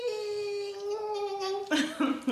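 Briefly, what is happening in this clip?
Small clicks and a sharp snap of a crab leg shell being broken by hand.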